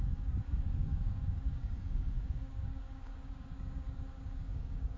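Steady buzzing hum of a Yuneec Mantis Q quadcopter's propellers in flight, under gusty wind rumbling on the microphone. The wind eases off a little about three seconds in.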